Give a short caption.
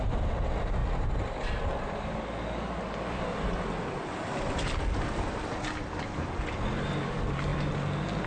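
A red Peugeot Partner van's engine as it drives out of the yard.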